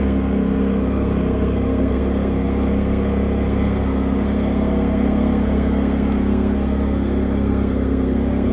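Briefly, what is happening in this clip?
Can-Am Outlander XMR 850 ATV's V-twin engine running at a steady, even pitch while the quad cruises along.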